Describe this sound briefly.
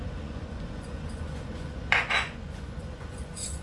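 Kitchen utensil knocking against a pan.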